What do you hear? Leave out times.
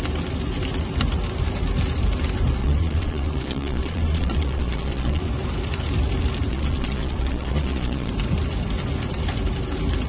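Steady low rumble heard inside a car driving on rain-wet roads: engine and tyre noise with a hiss of rain and road spray.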